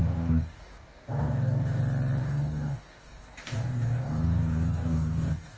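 Corgi growling low in three long bouts, guarding its food: a warning against anyone touching the treat tub.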